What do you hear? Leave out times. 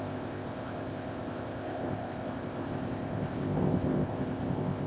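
Solaris Urbino 18 articulated city bus on the move, heard from inside the passenger cabin: steady engine and road noise.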